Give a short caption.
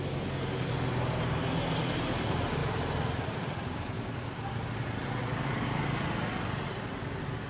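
A motor engine running steadily with a low hum, swelling and easing a few times.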